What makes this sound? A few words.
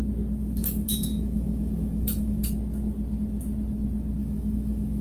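hand tools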